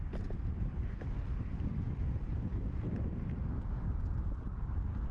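Wind buffeting the microphone of a camera on a moving mountain bike, over the rumble of tyres on a dirt trail, with a few light knocks from the bike as it rolls over bumps.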